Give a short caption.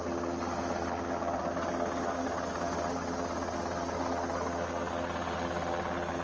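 Searching helicopter overhead, its rotor and engine running steadily.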